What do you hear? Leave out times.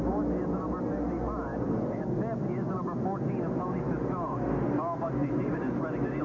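A field of modified stock cars running laps together, their engines blending into one steady drone that holds an even level, with voices mixed in.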